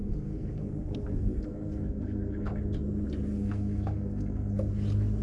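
Bow-mounted electric trolling motor running, a steady low hum, with a few faint clicks over it.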